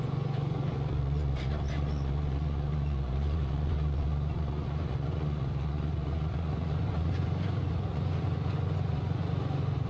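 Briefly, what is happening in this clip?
Mitsubishi Fuso 220PS truck's diesel engine running steadily as the loaded truck drives on a gravel road, its low engine note shifting several times, with tyre noise and a few sharp clicks from gravel.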